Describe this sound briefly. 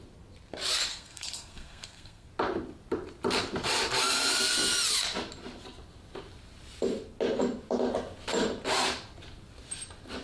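Cordless drill running in three short bursts, its motor whine rising and falling, as it drives stainless screws through a PVC chine strip into plywood. Sharp clicks and knocks of handling come between the runs.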